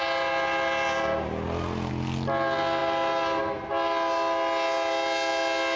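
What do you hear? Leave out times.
BNSF diesel locomotive's air horn sounding the grade-crossing signal, two long blasts, a short one and a long one, as it approaches and passes leading a double-stack intermodal train.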